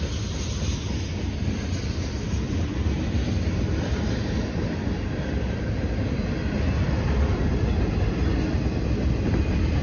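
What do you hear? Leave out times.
Freight train cars rolling past at close range: a steady rumble of steel wheels on rail.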